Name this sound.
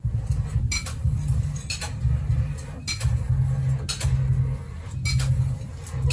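bill hook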